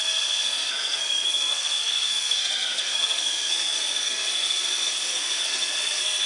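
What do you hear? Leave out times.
Roomba robot vacuum running.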